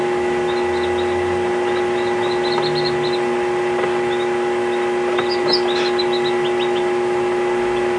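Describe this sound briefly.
Steady electrical hum of an egg incubator.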